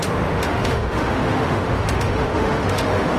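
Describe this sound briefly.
Hamburg Hochbahn DT2 U-Bahn trains running on an elevated steel viaduct: a steady rolling rumble of wheels on rail.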